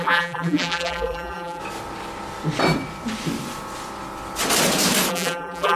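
Coins clinking and dropping onto a bar counter in a few short clusters of bright metallic clicks.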